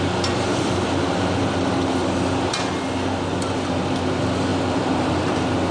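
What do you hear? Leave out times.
A metal ladle stirring chicken pieces in a large steel wok, clinking against the pan now and then. The clinks are heard over a steady, loud mechanical hum.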